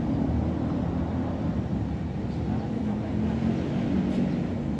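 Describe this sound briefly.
A vehicle engine running nearby: a steady low rumble whose pitch wavers slightly.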